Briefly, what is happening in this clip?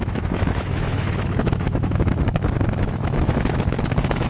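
Motorcycle engine running steadily at cruising speed, heavily overlaid by wind rushing over the microphone.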